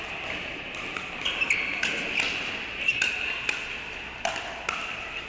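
Pickleball paddles striking a hard plastic ball in a fast rally at the net: a quick, uneven series of sharp pops, about a dozen, some only a few tenths of a second apart.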